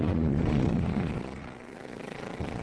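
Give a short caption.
Radio-controlled model Yak aerobatic plane's engine and propeller buzzing overhead, its pitch and loudness rising and falling through the manoeuvres.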